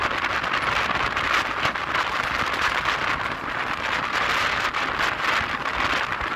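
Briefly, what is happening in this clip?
Running noise of a passenger express train at speed, heard from an open coach door: a steady rush of wind and wheel-on-rail noise with no break.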